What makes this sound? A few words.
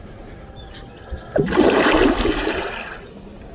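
water splash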